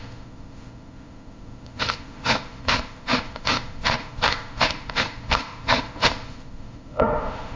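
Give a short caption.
A pepper grinder turned over raw chicken.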